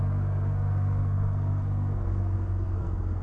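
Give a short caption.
BMW R100GS's air-cooled boxer-twin engine running on the move, its pitch falling as the bike slows and rising again as it pulls away, several times over.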